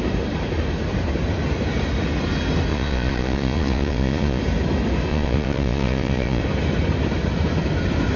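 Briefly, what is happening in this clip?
Freight cars of a loaded rock train rolling past.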